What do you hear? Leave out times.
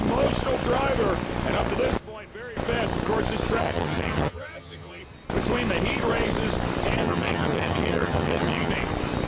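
Dirt late model race cars' V8 engines running hard in a pack at speed, a dense, crackling engine noise heard in short clips broken by several brief drops.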